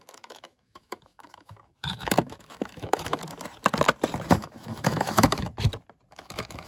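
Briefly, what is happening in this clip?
A cardboard Funko Pop box and its clear plastic window insert being handled and opened by hand.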